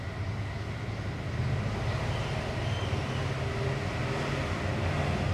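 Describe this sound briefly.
Gram-flour-battered bread triangles sizzling steadily as they deep-fry in hot oil in a kadai, over a constant low rumble.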